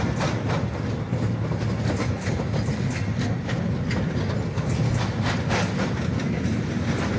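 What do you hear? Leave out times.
A long freight train's wagons rolling past close by: wheels clicking over rail joints in a rapid clatter over a low rumble.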